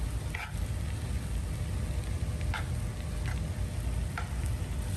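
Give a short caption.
Fried rice being stir-fried in a frying pan: it sizzles while a metal spatula scrapes and knocks against the pan a few times. A steady low rumble runs underneath.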